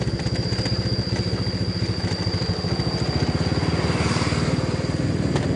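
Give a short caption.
Motorcycle engine running steadily while riding, heard from on the bike, its low drone shifting slightly in pitch with the throttle, mixed with road and wind noise.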